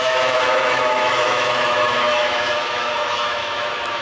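Moped engine passing outside: a steady droning note that slowly fades, sounding like a lawnmower.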